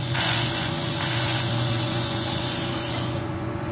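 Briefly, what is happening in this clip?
TIG welding arc from a MultiPro TIG 200A-SA inverter welder running at about 58 amps. A steady hum comes first.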